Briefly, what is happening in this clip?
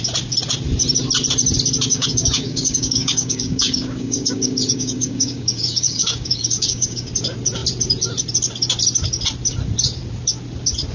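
Squirrels chattering: dense rapid clicks and high chirps throughout, over a steady low hum.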